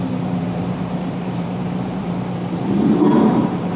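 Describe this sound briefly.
Steady electric hum of shop appliances.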